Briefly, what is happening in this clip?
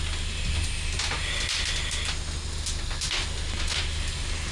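Fire burning inside a steel flashover training container: irregular sharp crackles and pops over a steady low rumble.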